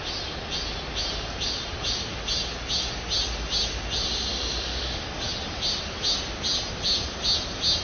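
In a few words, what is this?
insect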